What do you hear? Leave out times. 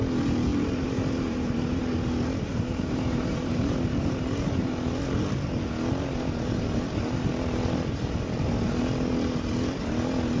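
A vehicle driving at a steady pace. The engine holds a fairly even note that wavers a little, over a constant rushing noise.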